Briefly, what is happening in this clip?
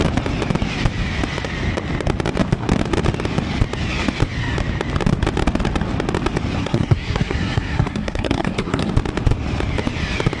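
Aerial fireworks display by Pirotecnia Valenciana: a dense, continuous barrage of bangs and crackling.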